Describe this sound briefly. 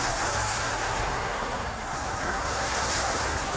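A tomato and onion mixture sizzling in oil in a stainless steel pot as a wooden spoon stirs it.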